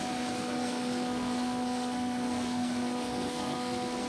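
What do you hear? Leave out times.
2005 Pik Rite 290 tomato harvester running at work, a loud, steady machine drone with a constant low hum that never changes pitch.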